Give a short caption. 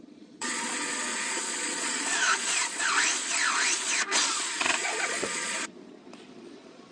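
Bench drill press running and drilling a steel knife blank, in long runs and short bursts with some rising and falling squeaks.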